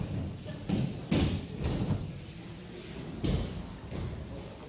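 Aikido practitioners landing on tatami mats in breakfalls: a series of about six separate thuds, the loudest and sharpest about a second in.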